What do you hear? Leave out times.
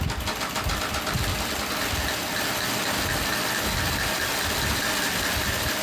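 Domestic sewing machine running steadily as it stitches a folded-over hem along a curtain, its needle clattering rapidly.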